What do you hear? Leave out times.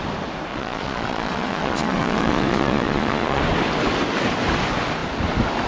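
Sea waves washing and foaming over a rocky shoreline, swelling and easing as each wave comes in, with wind rumbling on the microphone.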